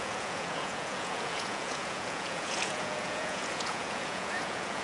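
Whitewater rapids rushing steadily, the river pouring over a drop between boulders in a continuous loud roar of water.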